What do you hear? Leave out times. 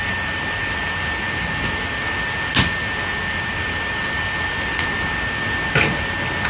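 Small K'nex plastic pieces clicking as they are handled and snapped together: about eight short, faint clicks at irregular intervals.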